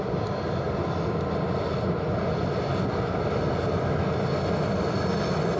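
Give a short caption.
Diesel-hauled freight train of open wagons rolling across a viaduct.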